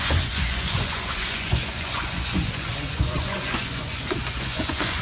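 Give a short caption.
Wooden shikara being paddled across a lake: faint paddle and water sounds with a few sharp knocks.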